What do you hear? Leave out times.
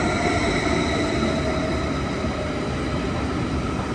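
Electric train pulling into an underground station.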